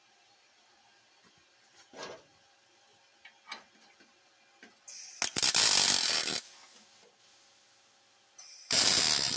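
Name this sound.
welder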